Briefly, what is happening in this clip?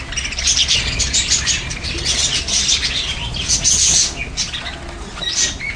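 A flock of budgerigars chattering and chirping continuously: many overlapping high, warbling calls at once.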